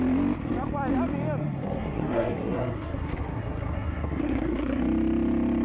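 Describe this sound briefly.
Dirt bike engine running hard on a motocross track, heard from a camera mounted on the bike, its pitch rising and falling again and again as the throttle opens and closes.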